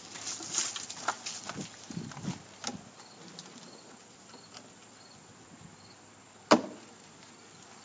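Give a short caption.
Close handling noise.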